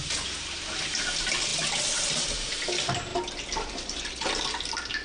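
Kitchen faucet running, the water splashing over a bunch of fresh parsley rinsed by hand in the sink. It eases off shortly before the end.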